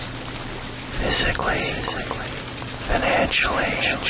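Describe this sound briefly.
Whispered voice-over in three short phrases over a steady bed of recorded rain, with a faint low isochronic tone underneath.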